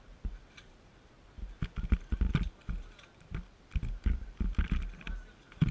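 Irregular muffled knocks and bumps with a few sharper clicks, sparse at first and coming thick and fast from about one and a half seconds in; no engine running.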